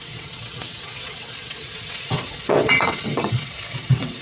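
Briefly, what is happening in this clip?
Dried fish sizzling in hot oil in a wok, with a steady hiss.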